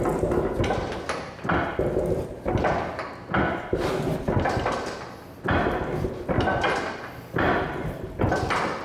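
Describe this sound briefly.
A 1/4-inch keyway broach being pressed through the bore of a metal shaft-coupling hub on an arbor press.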